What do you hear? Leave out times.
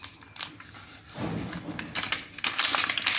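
Butter paper crinkling and light clicks and taps as a steel plate holding a hot jaggery mixture is handled and tilted to spread it, in short bursts with quieter gaps between.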